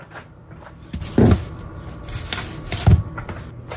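Metal sheet pan of baked biscuits being set down on a woven placemat: a soft knock about one and a half seconds in and a sharper, louder knock about three seconds in, with faint handling rustle between.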